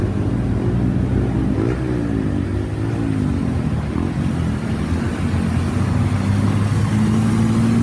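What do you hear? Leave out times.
A vehicle's engine running as it drives through deep floodwater, with a steady wash of water against the vehicle, heard from inside the cab. The engine note rises and falls a few times.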